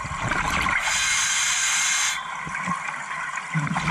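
Scuba diver breathing through a regulator underwater. The gurgle of exhaled bubbles tails off, then a steady inhale hiss lasts about a second and a half. The rumble of the next exhale's bubbles starts near the end.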